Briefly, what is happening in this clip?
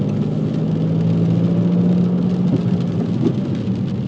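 Car driving on a wet road, heard from inside the cabin: a steady engine hum with tyre noise, and a few faint knocks.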